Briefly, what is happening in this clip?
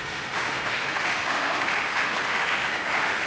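Audience applauding.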